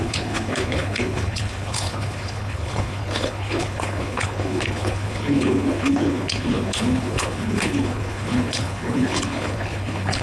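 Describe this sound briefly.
A person eating rice by hand: chewing and mouth smacks with many short sharp clicks scattered throughout, over a steady low hum.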